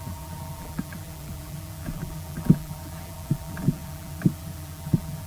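Steady electrical hum from the recording setup, with about six soft, low thumps spaced unevenly through the second half.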